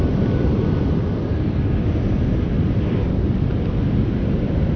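Fast river rapids rushing steadily, a deep, continuous roar of water without let-up.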